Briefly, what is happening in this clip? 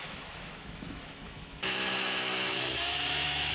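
Cordless drill running in a series of bursts, its motor pitch rising, holding and falling off, as stainless steel concrete screws are set through heavy rubber barn matting into the concrete floor.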